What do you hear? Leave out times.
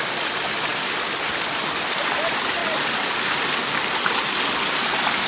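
Small woodland waterfall pouring over mossy rocks into a creek.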